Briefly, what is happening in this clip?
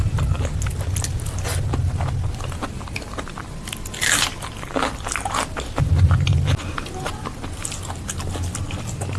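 Close-miked chewing of a mouthful of rice mixed with mashed bharta, with many scattered sharp, wet clicks from the mouth.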